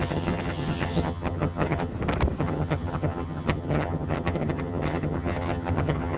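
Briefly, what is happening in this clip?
Heavy wind buffeting the microphone on the roof of a moving Isuzu Elf minibus, over the rumble of the minibus and its tyres on the road.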